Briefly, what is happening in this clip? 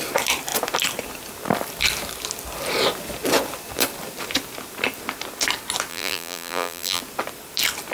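Close-miked chewing of a soft cream-filled mammoth bread: a steady run of small wet mouth clicks and smacks as it is eaten.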